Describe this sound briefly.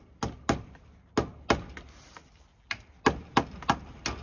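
Hammer driving fence staples into a wooden fence post to hold woven page wire.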